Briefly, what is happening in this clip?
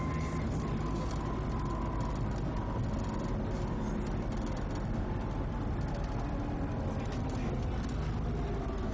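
Volvo B7TL bus with a ZF Ecomat automatic gearbox running under way.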